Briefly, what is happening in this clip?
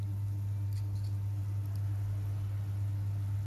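A clay pot of soup bubbling at a simmer, over a steady low hum.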